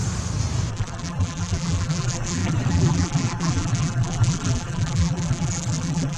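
Steady low rumble with an even hiss of outdoor background noise; no animal calls stand out.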